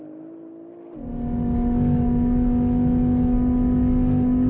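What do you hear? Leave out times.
Tuned Audi TT RS 2.5-litre turbocharged five-cylinder heard from inside its stripped-out cabin, droning at steady revs while rolling along.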